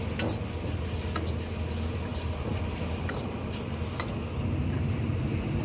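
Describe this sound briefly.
Street-food stall ambience: a steady low rumble of passing traffic, with scattered clinks and taps of cooking utensils throughout.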